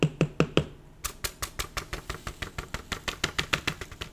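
Rapid, even tapping on a folded sheet of card used as a funnel, knocking loose glitter down into a small jar. Several light taps a second, with a short pause about a second in and a quicker run after it.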